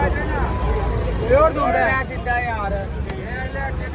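Men talking close by over background crowd babble, with a steady low rumble underneath.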